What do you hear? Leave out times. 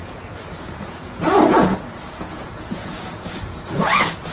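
Zip on a sailing duffel bag being pulled in about five short rasping strokes, with brief clicks and rustles of the bag's fabric as it is handled.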